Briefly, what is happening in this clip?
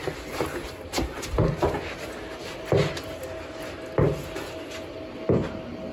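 Basketball dribbled on a carpeted floor.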